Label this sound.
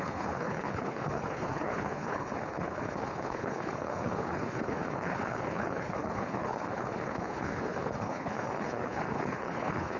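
film noise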